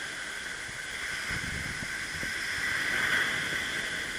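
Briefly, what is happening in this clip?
Surf washing on a sandy beach, swelling and easing, with wind buffeting the microphone. A steady high-pitched drone runs over it.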